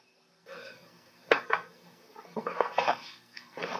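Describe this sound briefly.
A person gulping down a large glass of drink.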